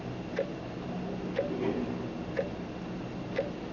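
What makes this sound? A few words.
wall clock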